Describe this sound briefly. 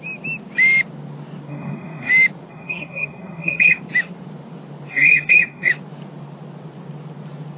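Wigeon whistles: short whistled notes, each a quick rise and fall in pitch, some alone and some in quick runs of three to five.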